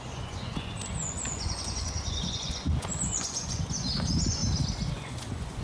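Songbirds singing a few short, high trilled phrases over low thuds and rustling of footsteps on a gravel path, with one sharper thump about two and a half seconds in.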